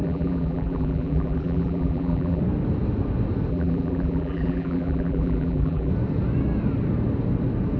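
Outdoor city street ambience: a steady low rumble, with two brief high gliding sounds around the middle.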